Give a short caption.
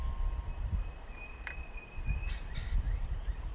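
Uneven low rumble on a kayak-mounted camera's microphone.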